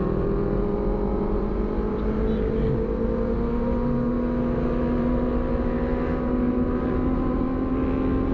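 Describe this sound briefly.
Sport motorcycle engine heard from the rider's seat under way, running steadily at cruising speed with a rumble of wind and road.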